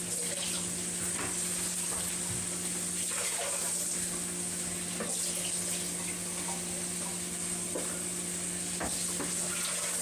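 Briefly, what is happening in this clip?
Kitchen tap running while a bowl is rinsed under it, the water splashing in uneven surges, over a steady low hum.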